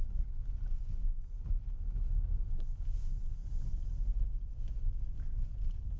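Steady low rumble of road and engine noise inside the cabin of a Hyundai Alcazar SUV on the move.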